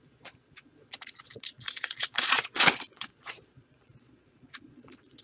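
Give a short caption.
Foil wrappers of Panini Contenders football card packs being torn open and crinkled by hand, in three loud bursts of tearing and rustling.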